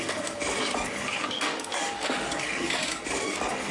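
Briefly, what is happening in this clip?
Dense metallic clinking and hammering on metal.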